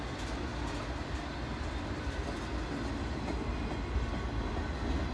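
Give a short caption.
Freight train cars, tank cars and boxcars, rolling over a stone railroad viaduct: a steady rumble of steel wheels on rail.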